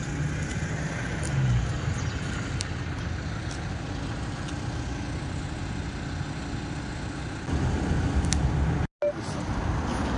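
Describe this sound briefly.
Outdoor ambience dominated by a steady low rumble that swells and eases.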